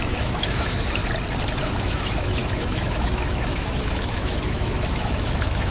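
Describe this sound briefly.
Small stream trickling and splashing over rocks, a steady watery rush.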